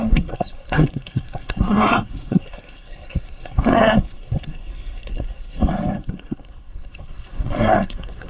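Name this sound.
water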